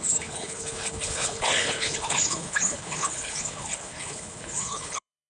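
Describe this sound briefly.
Six-week-old Belgian Malinois puppies giving many short, high squeaks and cries.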